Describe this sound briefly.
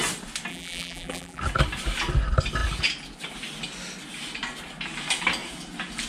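Light metallic clinks and rattles of a hand tool and chain hardware on an engine support bar as it is being unfastened.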